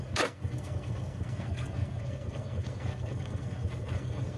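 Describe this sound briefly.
Whirlpool front-loading washing machine tumbling a drum loaded with stones and brick pieces: a steady motor-and-drum hum with loud, irregular knocks as the stones fall against the drum.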